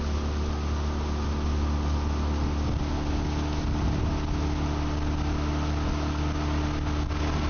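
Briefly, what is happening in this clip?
Jon boat's outboard motor running under way, a steady engine note with water rushing and splashing along the hull.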